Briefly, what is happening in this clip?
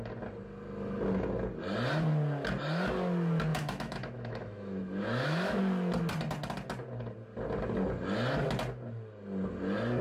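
Abarth 500-series 1.4 turbo four-cylinder with a Record Monza sport exhaust being revved repeatedly at standstill, each rev rising and falling back, with crackles and bangs on the overrun.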